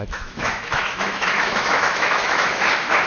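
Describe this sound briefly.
Audience applauding.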